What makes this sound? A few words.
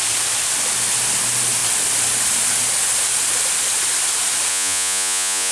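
waterfall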